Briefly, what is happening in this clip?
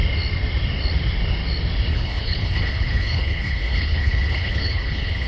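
Night ambience of crickets chirping in steady, regular pulses over a low rumble.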